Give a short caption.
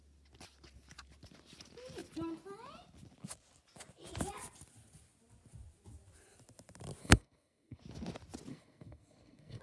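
A child's voice in short, scattered wordless fragments.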